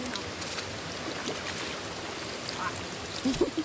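Steady rushing of a flowing stream, with a short burst of voices about three and a half seconds in.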